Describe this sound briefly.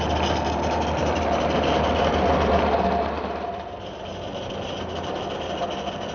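Live-steam garden-scale tank locomotive hauling a freight train, its exhaust hissing and chuffing steadily.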